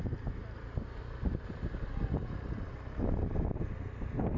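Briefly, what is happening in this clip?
Wind noise on the microphone while cycling: a steady low rumble with irregular gusts.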